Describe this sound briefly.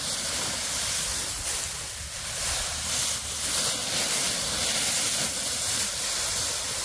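Continuous hissing rustle.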